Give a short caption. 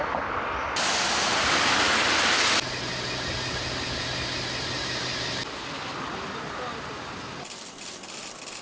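Several outdoor ambiences follow one another with sudden cuts.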